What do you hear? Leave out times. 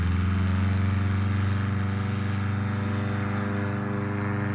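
Powered paraglider's engine and propeller running hard.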